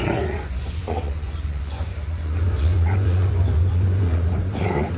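Kangal puppies play-fighting, giving short growls and whimpers in a few brief bursts, over a steady low rumble.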